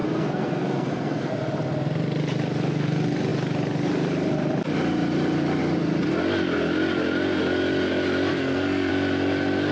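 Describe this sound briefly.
A 115cc single-cylinder four-stroke underbone motorcycle engine (Aveta Ranger Cub Cross 115) running under way, its note rising and falling with the throttle several times.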